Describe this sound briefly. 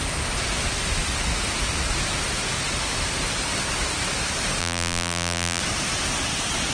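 Spring-fed waterfall gushing out of the side of a mountain cliff: a steady rush of falling water.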